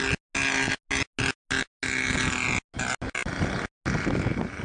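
Engine of a radio-controlled model aircraft in flight, a steady droning note. The sound cuts out abruptly again and again for brief moments.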